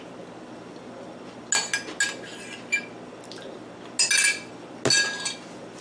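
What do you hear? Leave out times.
Metal spoon scraping and clinking against a ceramic soup bowl as the last spoonful is scooped out. A few sharp clinks come in two clusters.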